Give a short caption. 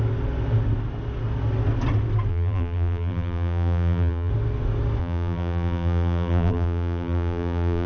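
Takeuchi TB035 mini excavator working, heard from the operator's seat: a steady diesel engine drone under hydraulic tones that shift as the boom and bucket move.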